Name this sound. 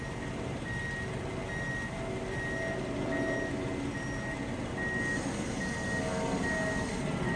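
back-up alarm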